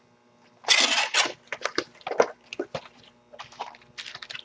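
Plastic shrink-wrap on a sealed trading-card box crinkling and tearing as the box is handled and unwrapped. A burst of rustling comes about a second in, then scattered crackles.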